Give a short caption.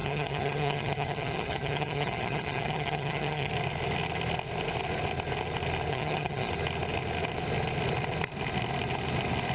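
Piper PA-18 Super Cub floatplane in steady cruise: its piston engine and propeller run at a constant, even drone, mixed with wind rushing over a camera mounted outside on the float.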